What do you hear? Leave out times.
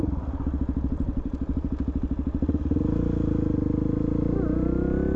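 2016 Suzuki DRZ400SM supermoto's single-cylinder four-stroke engine running at low revs, each firing pulse separately audible.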